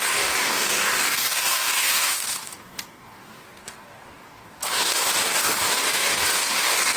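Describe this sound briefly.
Electric fillet knife running as it cuts through a walleye, a steady motor buzz.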